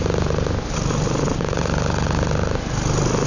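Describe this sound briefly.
Domestic cat purring steadily.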